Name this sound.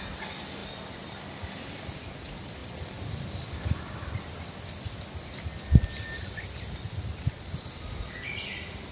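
bird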